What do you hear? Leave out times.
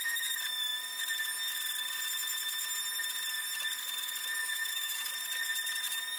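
Electric orbital sander running steadily with a high whine while sanding a plywood axe handle.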